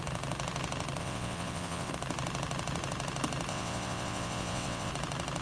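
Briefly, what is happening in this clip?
Small electric motor of a cardboard spin-art machine running steadily with a fast buzzing rattle as it spins the paper, a couple of faint clicks on top.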